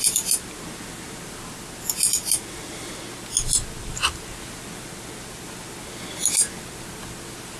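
Computer mouse button clicks in four quick clusters of two to four sharp clicks each, double-clicks among them, over near silence.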